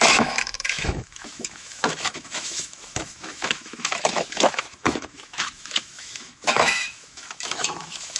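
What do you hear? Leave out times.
Spray paint work: short hissing bursts from aerosol spray cans, mixed with irregular knocks, clinks and rustles of cans and paper masks being handled and set down on the board.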